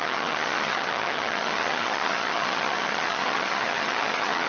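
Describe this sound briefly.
Heavy rain falling in a downpour, a steady, even hiss that does not change.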